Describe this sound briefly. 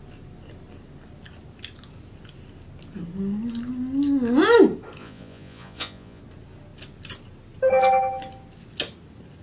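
Close-up eating sounds: wet smacks and clicks of chewing and of licking nacho cheese off the fingers.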